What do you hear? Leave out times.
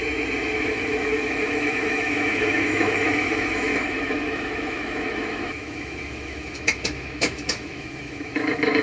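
Centrifugal fan wheel spinning down on a Schenck balancing machine.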